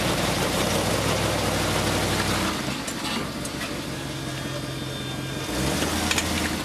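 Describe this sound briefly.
Lifted Toyota pickup's engine revving up and down in several surges as the truck crawls up a rocky, muddy slope.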